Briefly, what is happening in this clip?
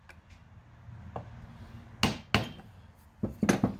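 Hammer blows on a ground-down socket used as a seal driver, tapping a new oil seal into a Honda GX390 crankcase cover.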